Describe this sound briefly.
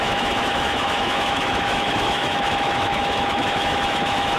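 Chinook helicopter in flight, heard from inside the cabin: a loud, even rush with two steady high-pitched whines over it.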